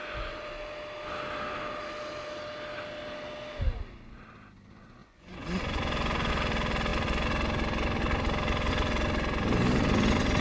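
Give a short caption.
Dirt bike engine.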